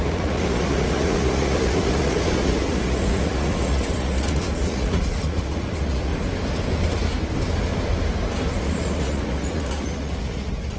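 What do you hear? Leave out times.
Bus engine running and cabin noise heard from inside a bus going down a steep hill road: a steady low rumble with road and rattle noise.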